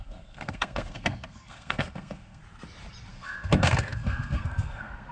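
Clicks and knocks from a Honda Civic's cabin as the newly installed gear shifter is worked by hand, with a louder clunk about two-thirds of the way through. A steady high tone starts just before the clunk and runs on to the end.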